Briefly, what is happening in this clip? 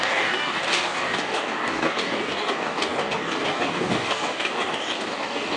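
Steam locomotive whistle blowing.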